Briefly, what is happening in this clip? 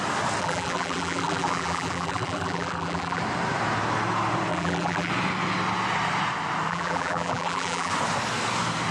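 City street traffic with trams running on street track.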